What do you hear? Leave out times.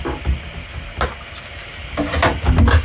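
Handling clatter of a flexible steel print sheet being lifted off the 3D printer's magnetic heatbed and later set back down, with the printed part taken off it: irregular clicks and knocks.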